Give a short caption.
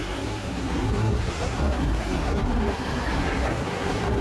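Hong Kong double-decker electric tram running along its track, heard on board from the upper deck: a steady low rumble.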